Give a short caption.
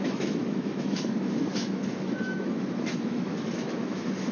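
Express passenger train running, heard from an open coach door: a steady rumble of wheels on the track, with frequent sharp clicks and clatter as the wheels pass over rail joints.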